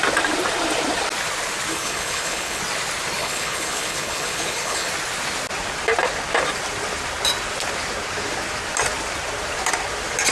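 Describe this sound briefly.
Steady rushing outdoor hiss with scattered sharp clicks and knocks of camp gear being handled.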